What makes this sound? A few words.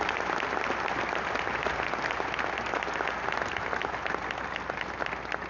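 applause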